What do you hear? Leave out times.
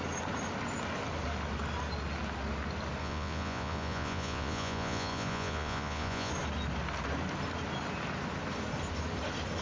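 Diesel engine of heavy construction machinery running steadily.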